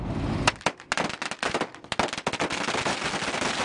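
A string of firecrackers going off in a fast, irregular crackle of sharp bangs, starting about three-quarters of a second in after a low rumble.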